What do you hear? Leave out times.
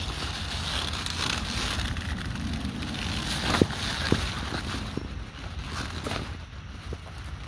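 Rustling and crackling of large kohlrabi leaves and dry leaf mulch as the plant is handled and pulled up, with scattered clicks and knocks from handling.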